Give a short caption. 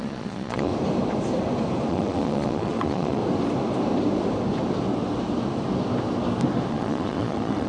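Train running, heard from inside the passenger car: a steady rumble and rolling noise with a low hum.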